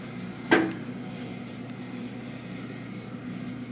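Steady low mechanical hum, with one sharp knock a little under a second in.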